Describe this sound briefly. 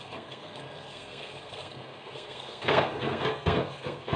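Kitchen faucet running steadily into a stainless steel sink while a plastic exhaust fan cover is scrubbed and rinsed under the stream.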